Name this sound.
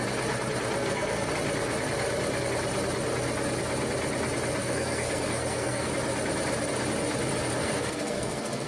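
milling machine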